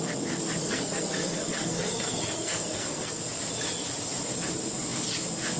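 Rubber Kong dog brush rubbing through a short-haired dog's coat, a soft rough rustle. Insects chirp behind it in a fast even pulse, about five a second, over a steady high whine.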